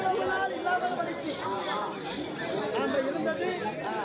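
Several voices talking over one another throughout.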